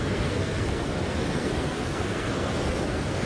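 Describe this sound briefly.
Sea surf washing and breaking over coastal rocks in a steady rush, with wind buffeting the microphone.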